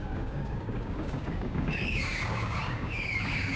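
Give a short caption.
Electric go-kart running fast on tarmac, with a steady low rumble of wind and road noise on the onboard microphone.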